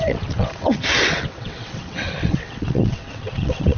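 Wind buffeting a phone's microphone as a low rumble, with a short burst of hiss about a second in.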